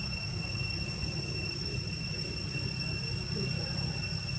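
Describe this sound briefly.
A steady high-pitched drone holds one pitch, with its overtones, throughout.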